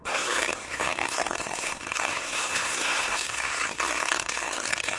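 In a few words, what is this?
bedding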